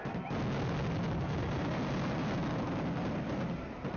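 Aerial fireworks shells bursting in rapid succession, merging into one continuous loud rumble that overloads the microphone. It eases off about four seconds in.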